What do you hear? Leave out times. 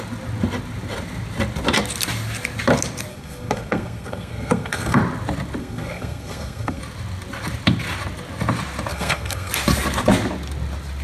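A screwdriver working plastic push-in clips loose from a plastic trim panel: irregular clicks, taps and short scrapes of metal on plastic.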